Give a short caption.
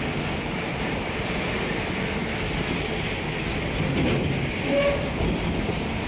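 Steady, loud rumble of rolling vehicle and rail noise among container-laden freight wagons.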